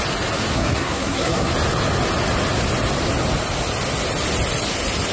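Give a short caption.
Heavy typhoon downpour: rain pouring steadily, with low rumbling underneath.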